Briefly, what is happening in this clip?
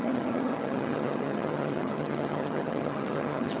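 Volvo FH truck driving: steady engine and road noise.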